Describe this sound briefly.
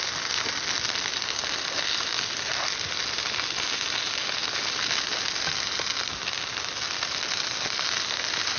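Sliced bell peppers and pats of salted margarine frying in a skillet.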